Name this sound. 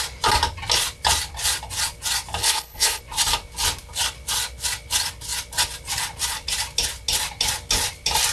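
strainer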